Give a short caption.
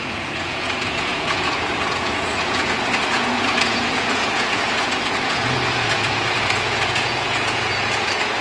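HO scale model train running along the track: the locomotive's small electric motor humming and the wheels rattling on the rails.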